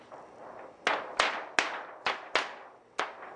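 Seven sharp snaps at uneven spacing, each dying away quickly: a printed DTF transfer film sheet being flicked and snapped by hand to shake off loose adhesive powder before curing.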